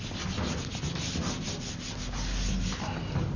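Marker pen writing on a whiteboard: a quick run of short rubbing strokes of the felt tip across the board.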